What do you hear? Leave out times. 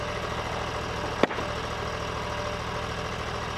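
Portable bandsaw mill's engine idling steadily, with a few sharp wooden knocks and clatters as boards are handled on the mill bed.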